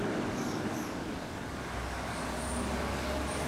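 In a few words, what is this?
street traffic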